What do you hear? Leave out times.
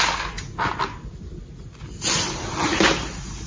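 Small plastic packets of sequins and glitter crinkling as they are squeezed and emptied into a glass bowl.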